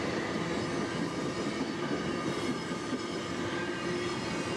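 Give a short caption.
Freight cars of a long mixed manifest train rolling past close by: steel wheels running on the rails, a loud steady noise that carries on without a break, with faint ringing tones from the wheels.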